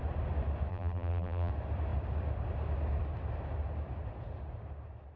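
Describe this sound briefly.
Freight train rolling past.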